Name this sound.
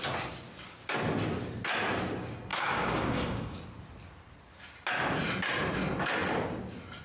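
banging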